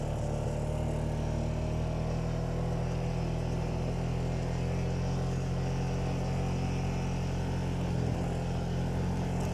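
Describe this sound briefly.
ATV engine running steadily while the quad is ridden along a dirt trail, a low, even drone whose pitch wavers only slightly.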